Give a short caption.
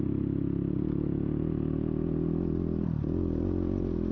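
Dirt bike's single engine running through a loud exhaust while riding.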